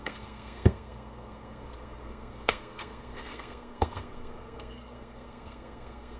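A few sharp knocks of bowls and a metal cake pan handled on a stone countertop, the loudest about a second in, with the soft rustle of floury hands shaping biscuit dough. A steady low hum sits underneath.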